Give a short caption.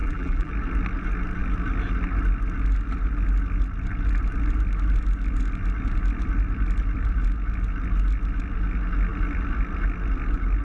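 Steady wind rumble on the microphone with tyre and rolling noise from a bicycle being ridden, plus a faint steady hum underneath.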